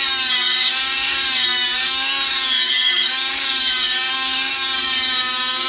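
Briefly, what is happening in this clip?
Dremel rotary tool with a small grinding wheel running at high speed, grinding down the blower's air-intake mount so the new filter adapter clears it; its whine wavers in pitch as it bears on the part.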